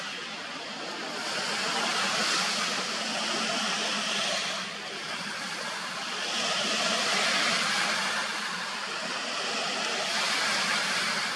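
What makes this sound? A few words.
waves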